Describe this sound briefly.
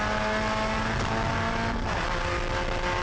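Spec Miata race car's four-cylinder engine heard from inside the cockpit, revving up through the gears at full throttle.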